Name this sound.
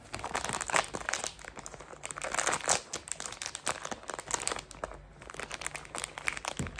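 water filling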